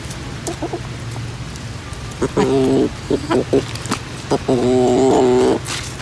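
Chicken calling: a pitched call of about half a second, a few short clucks, then a longer, steady call of about a second.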